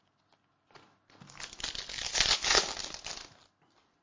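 Foil trading-card pack wrapper crinkling as it is torn open, a crackly rustle lasting about two seconds that starts just over a second in.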